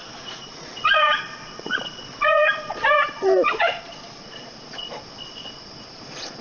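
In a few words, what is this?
dog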